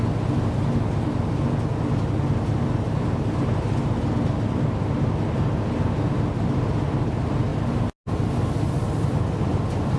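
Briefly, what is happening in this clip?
Strong wind buffeting the microphone, a steady low rumble, over rough, choppy sea.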